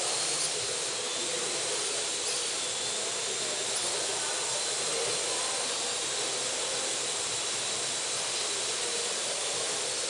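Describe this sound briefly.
Parrot AR.Drone 2.0 quadcopter's four brushless motors and propellers running steadily, a whirring hum whose pitch wavers slightly as the drone manoeuvres, with a thin high whine on top.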